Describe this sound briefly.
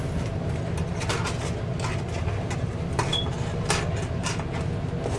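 Scattered light clicks and knocks of a UNISYS PowerPort 386 laptop's keyboard and plastic case being handled and fitted back together.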